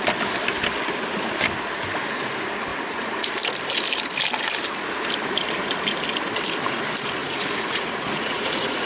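Water poured into a metal cooking pot over two carp, splashing and trickling louder from about three seconds in. Before that, a running stream and a few light clicks.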